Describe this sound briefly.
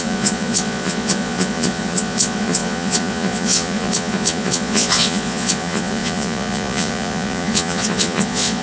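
Control-panel buttons on a Martin MX10 scanner clicking irregularly as they are pressed, in clusters, over a steady low hum from the running fixture.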